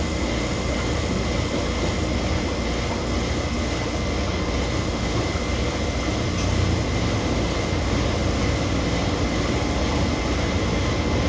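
Steady hum and hiss of aquarium equipment: an air pump feeding a sponge filter in the tank, running without a break.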